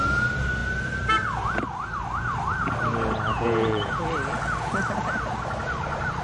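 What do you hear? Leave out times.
Police escort siren.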